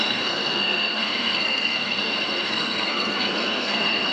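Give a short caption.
Military jet engines running at idle as jets taxi on the apron: a steady, even engine noise with two high whining tones held throughout.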